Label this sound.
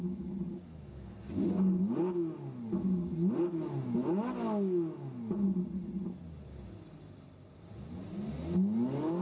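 car engine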